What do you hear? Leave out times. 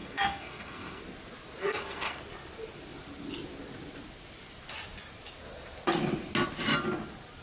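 Cutlery clinking and tapping against dishes now and then: a few separate light knocks.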